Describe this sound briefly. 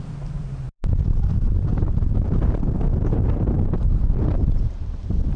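Street noise with heavy wind rumble buffeting the microphone.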